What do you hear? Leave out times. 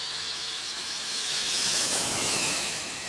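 Boeing 747-400's four jet engines passing low overhead on landing approach.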